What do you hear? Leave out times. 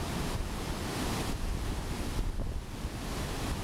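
Iguazu Falls: a massive waterfall's water plunging into its chasm in a dense, steady rush, with wind buffeting the microphone.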